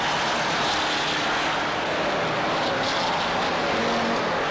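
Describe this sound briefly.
A pack of street stock race cars with V8 engines running on a short oval, their engines loud and steady as the cars pass.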